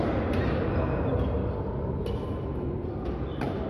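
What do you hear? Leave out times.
Badminton rackets striking shuttlecocks: a string of sharp hits at irregular intervals, echoing in a large sports hall, over indistinct voices of players.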